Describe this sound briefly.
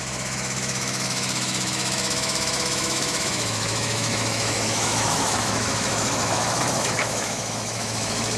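Hanix H45A mini excavator's diesel engine running steadily under load while the machine digs and spreads wet soil.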